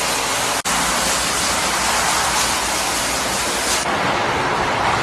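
Steady rushing noise of road machinery and vehicles moving under a temporary bridge deck, cut off for an instant a little over half a second in and turning duller about four seconds in.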